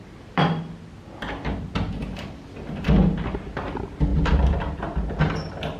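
Irregular series of sharp knocks and clunks, the loudest about three seconds in, with a low rumble a little after four seconds.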